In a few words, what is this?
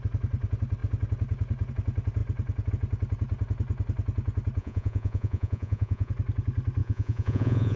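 ATV engine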